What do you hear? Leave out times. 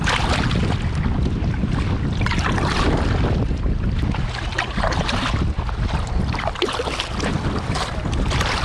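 Wind buffeting the microphone in a heavy, uneven rumble, over lake water lapping and splashing.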